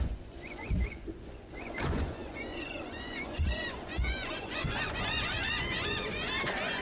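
A flock of birds calling, a few calls at first and then many overlapping calls that grow thicker toward the end. A sharp click about one and a half seconds in fits the camper trailer's door shutting. Soft thumps fit footsteps on the wooden deck.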